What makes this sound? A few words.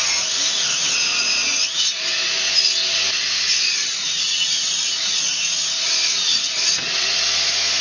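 table saw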